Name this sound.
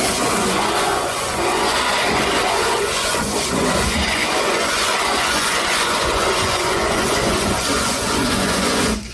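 hose spray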